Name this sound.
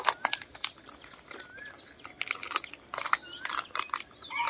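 plastic wrapper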